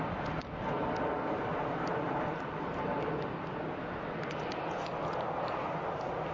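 The four Engine Alliance GP7200 engines of an Airbus A380 running at taxi power: a steady hum and rush with a held tone through it. Scattered light ticks sound over it, in heavy rain.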